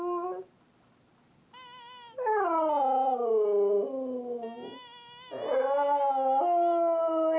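A husky howling and 'talking': a run of drawn-out, wavering howls whose pitch slides down and up. After a brief pause about a second in, a fainter high call comes, then several long howls close together, the last one rising and falling quickly near the end.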